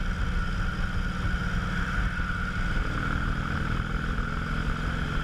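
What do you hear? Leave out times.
Cruiser motorcycle engine running steadily at road speed, heard from the rider's seat over a heavy low wind rumble on the microphone.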